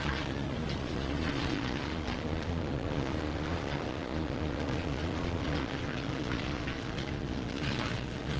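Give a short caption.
A Kubota SVL95 compact track loader running a CID 60-inch hydraulic disc mulcher: a steady diesel and hydraulic drone with a humming tone that sags and recovers in pitch as the disc takes load.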